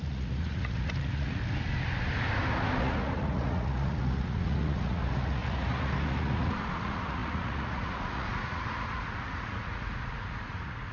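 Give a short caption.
Road traffic going by.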